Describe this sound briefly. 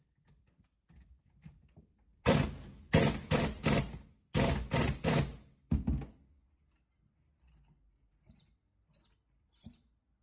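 Impact wrench hammering on a nut of a Honda Dio scooter engine's transmission.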